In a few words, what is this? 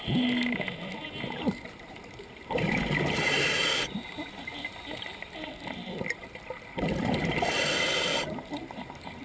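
scuba regulator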